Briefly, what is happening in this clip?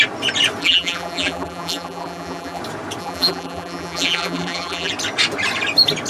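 Caged parakeets chirping and twittering, short high calls in quick clusters over a low steady hum.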